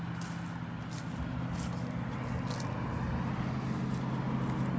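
A car approaching on the road, its engine and tyre noise growing gradually louder.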